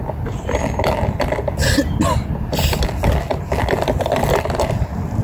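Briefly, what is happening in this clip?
A thin wooden stick stirring soapy liquid in a glass jar, with repeated small scrapes and clicks of wood against glass.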